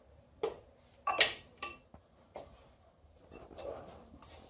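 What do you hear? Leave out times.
Metal parts clinking and knocking as a starter motor and hand tools are handled and set down: a handful of sharp separate knocks.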